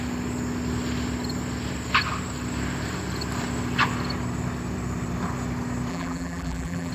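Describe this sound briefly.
Diamond DA40 single-engine light aircraft landing and rolling out, its piston engine at low power heard as a steady, distant drone. A few sharp clicks cut through it.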